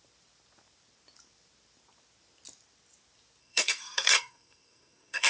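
A metal fork clattering on a plate in two short bursts, the first about three and a half seconds in and the second near the end, each leaving a brief ring. Faint clicks of cutlery and food handling come before them.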